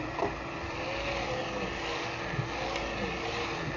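Steady mechanical hum with a sharp knock about half a second in.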